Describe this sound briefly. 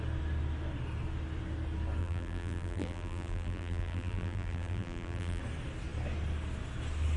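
City street traffic.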